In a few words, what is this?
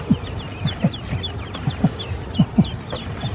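duckling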